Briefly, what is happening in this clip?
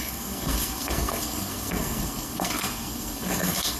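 Raw chicken feet dropped one by one into a pot of boiling water, giving irregular knocks and clinks against the pot and the plastic cutting board.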